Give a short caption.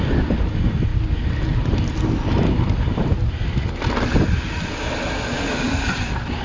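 Wind buffeting the microphone of a handlebar-mounted camera on a mountain bike ridden down a dirt trail, over a steady low rumble of tyres on the ground with frequent small knocks and rattles from bumps.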